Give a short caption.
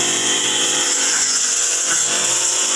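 Backpack petrol brush cutter running at high revs while its cutting head works through weeds and grass, loud, the engine note rising and dipping a few times as the throttle is worked.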